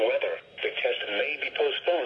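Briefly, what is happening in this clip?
NOAA Weather Radio broadcast heard through a weather-alert receiver's small speaker: the broadcast voice reading the required weekly test announcement, its sound thin and narrow like a radio.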